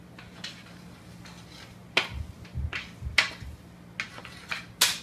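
A few sharp clacks of a hockey stick on a hard floor, spread unevenly over several seconds. The loudest come about two seconds in and again near the end, with a couple of dull low thuds in between.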